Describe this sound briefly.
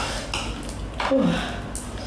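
Metal spoon clinking and scraping against ceramic dinner plates while eating, in scattered taps.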